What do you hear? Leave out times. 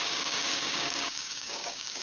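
Spices and onion paste sizzling in hot oil in a kadai, with a metal spatula scraping and clicking against the pan as the mixture is stirred.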